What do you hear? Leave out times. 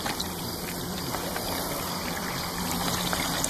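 Steady trickle of water running in a backyard pond, over a faint low hum.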